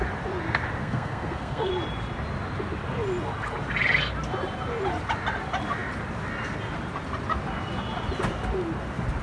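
Pigeons cooing: a series of short, low coos repeating every second or so, over a steady low background rumble. A brief, sharper, higher sound stands out about four seconds in.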